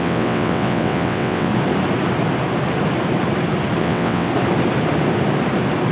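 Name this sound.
water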